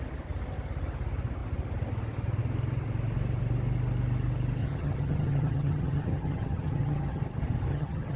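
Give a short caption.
Motor vehicle running steadily, its engine drone mixed with road noise.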